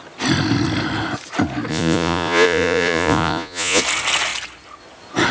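Cow mooing in long calls, the second one rising and then falling in pitch. About three and a half seconds in comes a short hissing squirt of milk from the udder.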